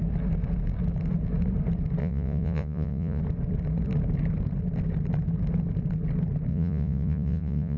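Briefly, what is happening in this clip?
Car being driven: a steady engine drone with road noise, broken by frequent short knocks and clicks.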